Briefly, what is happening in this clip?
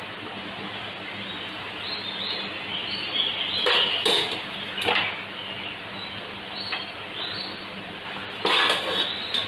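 A serving spoon knocking and scraping against the pots as cooked rice is spooned out and spread over the biryani layer: short irregular clinks and taps, some in quick pairs.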